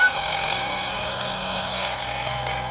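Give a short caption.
Delton cordless high-pressure water gun's battery pump running with a steady whine and the hiss of its spray through a spreading nozzle.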